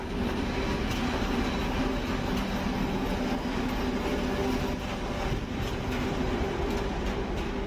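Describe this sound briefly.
Passenger train of coaches rolling past, wheels clattering over the rail joints.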